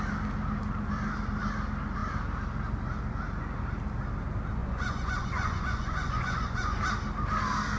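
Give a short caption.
A large flock of crows cawing, many calls overlapping, as they gather at their evening roost in bare trees. A steady low hum runs beneath.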